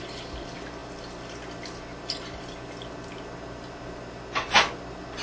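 Milk being poured steadily from a measuring cup into a stainless steel pan of butter-and-flour roux, a faint, even liquid pour. Near the end come two short clinks and a smaller third one.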